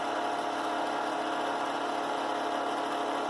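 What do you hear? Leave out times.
A cheap benchtop drill press running steadily, spinning the disc used to grind a carbide end mill.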